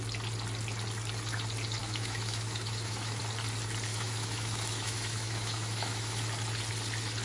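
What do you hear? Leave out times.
Floured baby horse mackerel deep-frying in a pan of hot oil.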